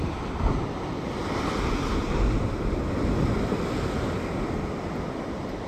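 Ocean swell surging and breaking on a sandstone rock ledge, a heavy wash that builds to a peak a couple of seconds in and then eases, with wind buffeting the microphone.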